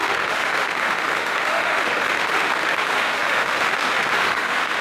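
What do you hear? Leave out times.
A large audience applauding steadily and densely in a long ovation.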